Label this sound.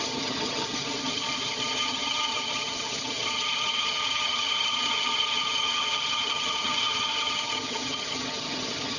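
belt grinder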